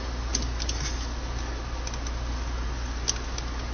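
A few faint metallic clicks from vise-grip locking pliers clamped on a broken-off screw as they are worked to turn it, over a steady low hum.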